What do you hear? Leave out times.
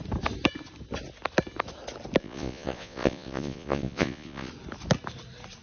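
A basketball being dribbled on tarmac.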